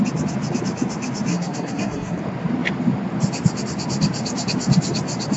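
Charcoal scratching across drawing paper in quick back-and-forth shading strokes, about eight a second. They pause briefly about halfway through with a light tick, then resume.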